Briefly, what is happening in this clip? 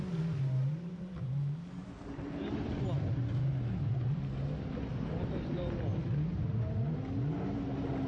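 Jet ski engines racing offshore, their pitch rising and falling again and again as the craft accelerate, turn and pass.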